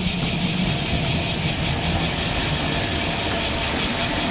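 Steady city street traffic noise: a streetcar and cars running along the road below, a low rumble under a constant hiss.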